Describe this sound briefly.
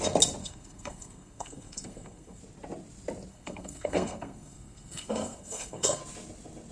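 Raw fish pieces dropped by hand into an empty stainless steel pot: a series of separate knocks and clinks against the metal.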